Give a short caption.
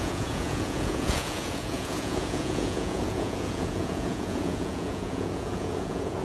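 Automatic motorbike wash machine running: rotating brushes and water spray jets working on a scooter, a steady mechanical whir with hiss.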